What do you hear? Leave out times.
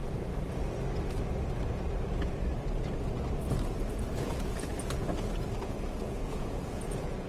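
Car driving slowly on an unpaved dirt road, heard from inside the cabin: a steady low rumble of engine and tyres.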